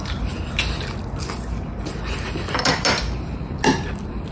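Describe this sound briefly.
A wooden spoon and chopsticks knocking and scraping against a ceramic bowl while rice and mapo tofu are mixed and eaten: scattered clinks.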